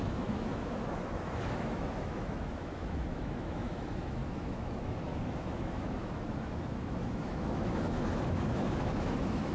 Bamburgh Lighthouse, The Wynding, Bamburgh, UK - incoming tide ...
incoming tide ... lavalier mics clipped to a bag ... in the lee of wall ... blowing a hooley ...